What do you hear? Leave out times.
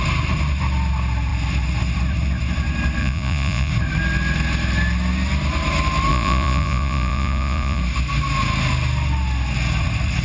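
Race car engine heard from inside the cabin, running at falling revs as the car slows and shifts down a gear for slow corners. It is mostly a deep, steady drone, with a faint whine that rises and falls.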